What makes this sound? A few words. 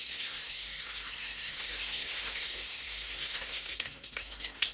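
water tap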